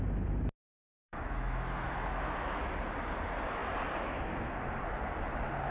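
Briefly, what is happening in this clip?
Road traffic: cars passing on a street over a steady low rumble.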